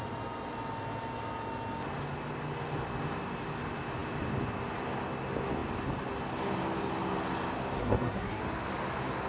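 Steady drone of aircraft and ground-vehicle engines running on a flight line, with a thin high whine that stops about one and a half seconds in. A single thump comes about seven and a half seconds in, and a high hiss is heard after it.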